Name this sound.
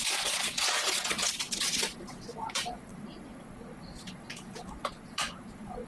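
card pack wrapper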